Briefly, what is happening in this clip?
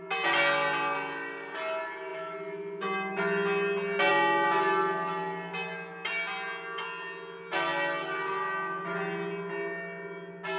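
Four smaller bells of a five-bell church peal in C, swung full circle on wheels in a distesa. Their clappers strike again and again in an uneven, overlapping stream, each strike ringing on under the next.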